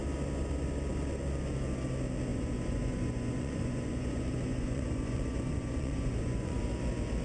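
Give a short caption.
Avid Flyer light aircraft's engine and propeller running, heard from the cockpit over the rush of wind, on approach and landing; the engine note shifts a few times as power changes.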